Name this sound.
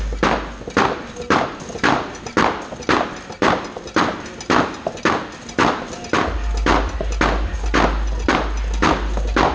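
battle rope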